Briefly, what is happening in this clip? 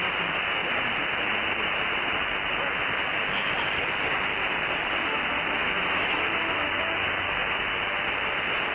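Shortwave reception on 6160 kHz through an Airspy HF+ software-defined receiver in synchronous AM mode: a steady rush of static and hiss from a weak signal, with a faint voice barely showing through. The sound is muffled, with nothing above about 3 kHz, where the receiver's filter cuts it off.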